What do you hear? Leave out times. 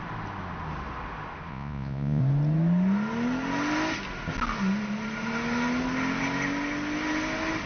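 A 2011 BMW 135i's turbocharged straight-six with a rear muffler delete gives a deep exhaust note, heard from inside the cabin. It pulls up through the revs again and again, dropping in pitch at each gear change, with a few abrupt cuts between clips.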